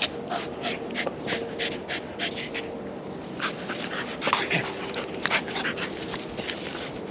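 Two dogs, a Staffordshire Bull Terrier and a cream-coloured playmate, play-wrestling with rapid heavy panting and quick breathy puffs, several a second, a little louder about halfway through.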